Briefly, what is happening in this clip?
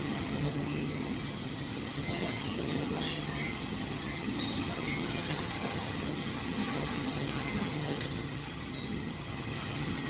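Folding-door Chu-kuang express passenger coach running along the line, heard from inside by the window: a steady rumble of wheels on rail with scattered clicks.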